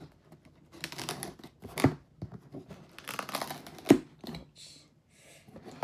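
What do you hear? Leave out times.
Cardboard laptop box being opened by hand: tape peeled and torn from the box edge, with scraping and rustling of cardboard.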